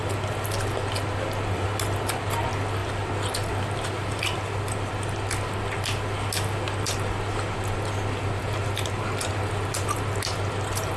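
Fingers mixing rice, chicken curry and crunchy sev on a steel plate: soft, wet squishing with scattered sharp clicks and crackles, a handful of them standing out, over a steady low hum.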